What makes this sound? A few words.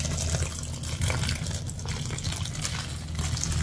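pouring water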